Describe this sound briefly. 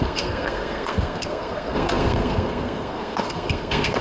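Badminton rackets striking a shuttlecock in a fast singles rally, an irregular run of sharp cracks, with a few short shoe squeaks on the court mat over a faint arena murmur.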